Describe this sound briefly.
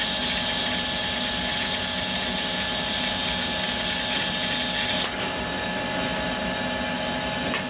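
Steady running of powder coating booth equipment, with several steady hum tones.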